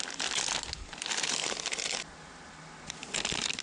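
Plastic soft-plastic lure packets crinkling as they are handled and pulled open, in two spells with a short pause a little past halfway.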